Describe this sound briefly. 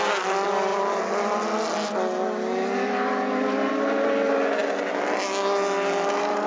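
Several TC Bonaerense race cars with inline-six engines running at full throttle past the track, their overlapping engine notes repeatedly rising and falling in pitch as they accelerate and go by.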